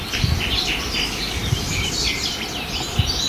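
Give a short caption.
Small songbirds chirping and twittering in quick runs.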